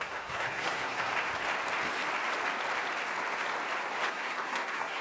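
Audience applauding: a single sharp knock right at the start, then steady clapping that swells within about half a second and holds.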